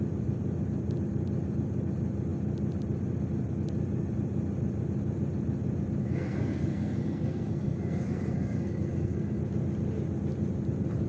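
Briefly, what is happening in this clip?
MAZ-103 city bus engine running steadily under way, heard from inside the bus, with a steady low drone.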